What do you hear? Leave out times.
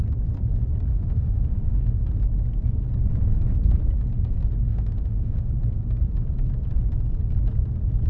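Rain falling on a car, heard inside the cabin over a steady low rumble.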